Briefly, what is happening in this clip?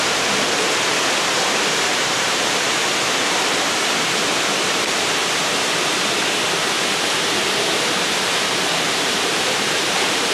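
Fast-flowing mountain water rushing steadily.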